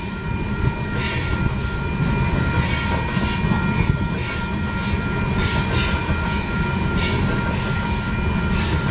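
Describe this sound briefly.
Loaded coal train's gondola cars rolling past.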